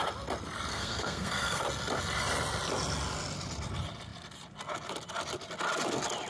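Redcat 1964 Impala lowrider RC car's hard little wheels rolling over rough asphalt: a steady gritty rumble with scattered clicks and knocks.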